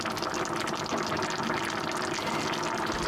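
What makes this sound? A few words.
simmering sauce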